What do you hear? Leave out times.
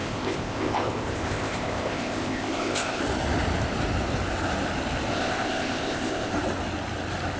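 Steady rush of wind on the microphone with the wash of the sea, over a faint low hum.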